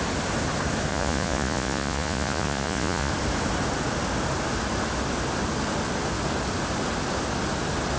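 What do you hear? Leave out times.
Waterfall and a rushing stream pouring over rocks: a steady, even rush of water.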